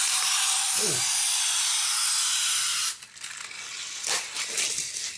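Hot Wheels Track Builder Lift & Launch set in action: a steady mechanical whir for about three and a half seconds as the toy car is sent off, then a quieter rattle of the die-cast car running along plastic track, with a sharp click about four seconds in.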